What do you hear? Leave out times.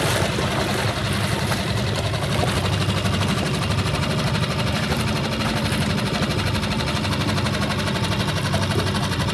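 A boat's engine running steadily at a constant speed, an even low drone that neither revs up nor slows.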